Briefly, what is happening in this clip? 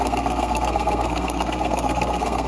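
Electric sewing machine stitching a straight seam through pinned quilt fabric, needle strokes coming fast and even.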